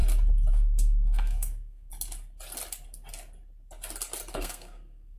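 Small plastic bags of resin diamond-painting drills being handled and sorted by hand: irregular crinkling and clicking of the bags, stopping about five seconds in. A low hum fades out about two seconds in.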